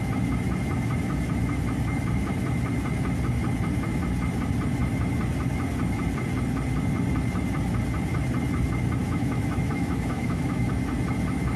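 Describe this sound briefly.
Steady mechanical running, like an engine or motor-driven machine, with a constant high whine over a fast, even pulsing drone that never changes.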